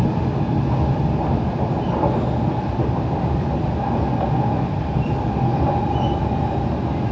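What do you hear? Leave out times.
Siemens C651 MRT train running at speed, heard from inside the carriage by the doors: a steady rumble of wheels and running gear.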